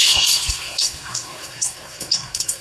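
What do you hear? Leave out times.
Pakoras deep-frying in hot oil, with more batter dropped in.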